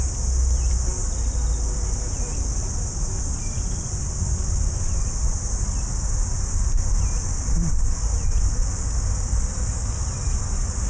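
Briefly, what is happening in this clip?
Steady, unbroken high-pitched insect chorus.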